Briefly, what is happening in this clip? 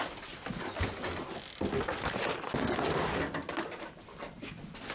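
Wallpaper-faced drywall panels being pulled off wooden studs, breaking and tearing in irregular bursts of crunching and scraping.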